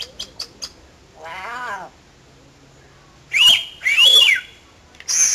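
African grey parrot vocalizing: a quick run of sharp clicks, a short wavering call, then two loud rising-and-falling screeches about three and a half seconds in, and a brief hiss near the end.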